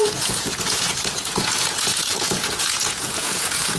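Tissue paper crinkling and rustling in irregular little crackles as a cut fringe sheet is rolled tightly by hand into a tassel.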